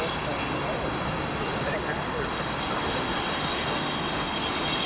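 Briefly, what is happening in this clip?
Jet noise from an Air China Cargo Boeing 777 freighter's GE90 engines as it lands.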